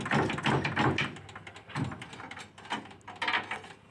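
Irregular knocks and scraping from work on a truck's leaf-spring suspension: several in quick succession in the first second or so, then a few more about two and three seconds in.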